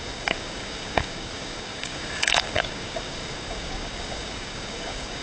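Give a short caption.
Muffled hiss of a camera recording underwater, broken by a few sharp knocks.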